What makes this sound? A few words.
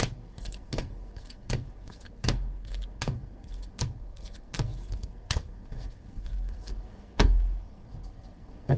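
card holders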